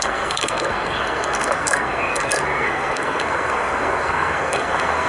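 Woodland ambience: a steady outdoor hiss with a few faint bird chirps and several light ticks, most of them in the first half.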